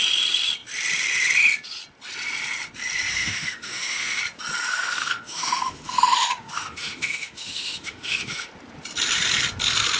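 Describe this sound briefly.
Woodturning: a cutting tool scraping into wood spinning on a lathe, a rasping sound with a wavering whine, broken off again and again by short stops.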